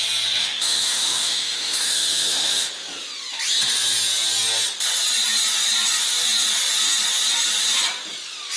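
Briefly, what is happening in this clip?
Handheld angle grinder grinding metal held in a bench vise, deburring and cleaning up small patch pieces.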